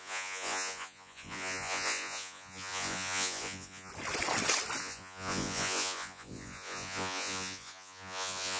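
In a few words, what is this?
water splashing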